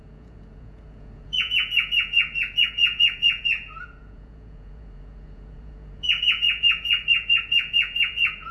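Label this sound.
cockatiel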